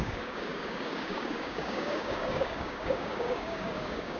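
Steady wind rush on the microphone, with tyre and drivetrain noise from a Sur-Ron X electric dirt bike riding over a rough trail. A low thump at the start and a short knock about three seconds in.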